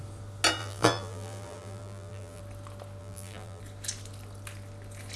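Knife and lemon handling on a wooden chopping board: two sharp knocks about half a second in as the chef's knife and the cut lemon are put down, then faint small squelches as a lemon half is squeezed by hand over a glass dish.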